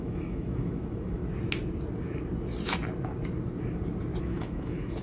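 Small sharp clicks and a brief crackly cut about three seconds in, the loudest sound, as a pointed tool cuts and peels apart the thin plastic insert of a Disney MagicBand. A steady low hum runs underneath.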